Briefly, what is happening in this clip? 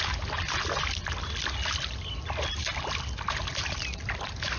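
Water splashing and sloshing as a person wades through a shallow muddy pond, with water pouring and dribbling off a fishing net.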